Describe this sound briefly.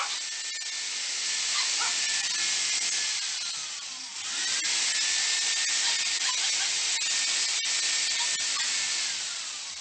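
Handheld corded power drill running under load against a woven bamboo wall panel.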